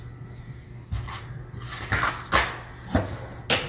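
Several short clicks and light knocks, about five spread over a few seconds, the sharpest near the end, from hands handling an open laptop's plastic chassis and its battery.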